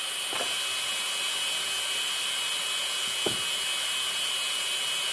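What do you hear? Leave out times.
Old wooden boards and a tree stump being handled and shifted: a few sharp wooden knocks.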